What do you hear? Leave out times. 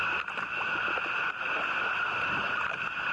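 Choppy water sloshing and gurgling against the side of a small boat, over a steady high-pitched hum.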